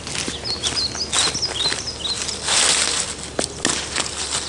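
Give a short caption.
Footsteps crunching through dry leaf litter on a woodland floor.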